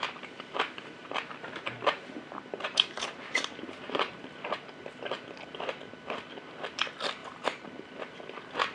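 A person chewing crunchy food close to the microphone: a steady run of crisp crunches, about two a second.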